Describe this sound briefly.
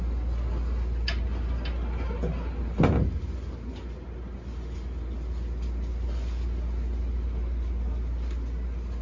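Inside a stopped former Tokyo Metro 6000-series electric train: a steady low hum from the car's on-board equipment, rising and falling slowly. There are a few short knocks.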